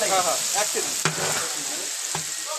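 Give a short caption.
Sliced onions frying in hot oil in a large metal pot, sizzling while a long metal spatula stirs them and scrapes the pot.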